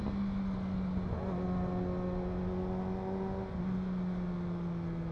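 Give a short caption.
Sportbike engine slowing down.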